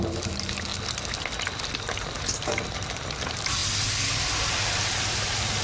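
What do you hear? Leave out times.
Battered fish fillets frying in hot oil in a frying pan, crackling and sizzling.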